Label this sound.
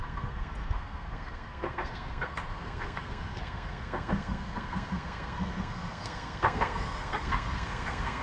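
train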